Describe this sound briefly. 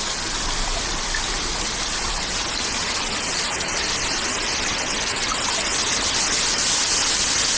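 Shallow rocky stream running: a steady rush and trickle of water over stones.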